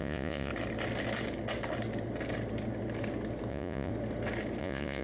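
Crinkling and clicking of a plastic candy bag being handled, over a steady low hum.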